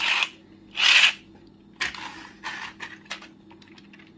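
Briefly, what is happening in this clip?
Hard plastic parts of a 3D-printed tank model being handled.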